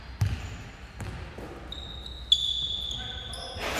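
Basketball thumping on a gym floor twice early on, then high, short squeaks from sneakers on the court, and a louder noisy burst near the end, in a large sports hall.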